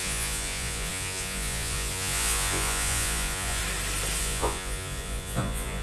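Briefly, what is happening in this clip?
Chopped onions frying in oil in a nonstick pan, sizzling steadily as blended tomato is poured in and stirred with a wooden spatula, with a few short knocks of the spatula.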